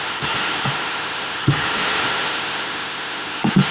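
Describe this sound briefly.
Typing on a computer keyboard: short runs of keystrokes with single clicks between them, over a faint steady hiss.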